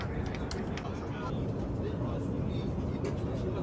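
Steady low rumble of an Airbus A350's cabin in cruise, with faint voices of other passengers.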